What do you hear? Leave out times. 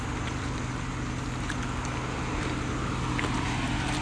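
A steady low engine hum, as of an engine idling, with a few faint ticks.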